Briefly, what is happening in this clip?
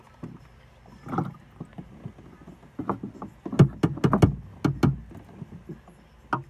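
Irregular knocks, clicks and rustling close to the microphone, bunched into a few clusters.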